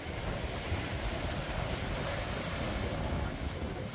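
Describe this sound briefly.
Ocean surf washing onto a sandy beach.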